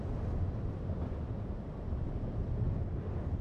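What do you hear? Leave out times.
Wind buffeting the microphone over breaking surf.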